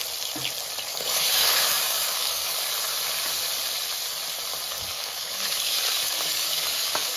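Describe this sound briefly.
Bata fish frying in hot oil in an aluminium wok.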